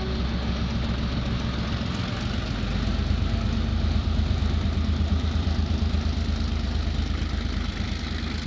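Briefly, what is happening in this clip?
EMD GR12 diesel-electric locomotive's twelve-cylinder two-stroke diesel working under power as it starts away with a passenger train. It grows louder.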